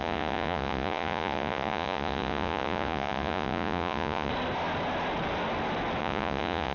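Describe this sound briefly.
A band playing live at full volume: drums, cymbals and electric guitar, recorded close on an overloaded microphone so that everything merges into a dense, distorted, steady wash.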